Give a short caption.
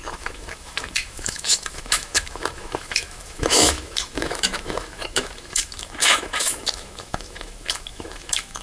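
Close-miked mukbang eating sounds: a person chewing chicken thukpa noodles eaten by hand.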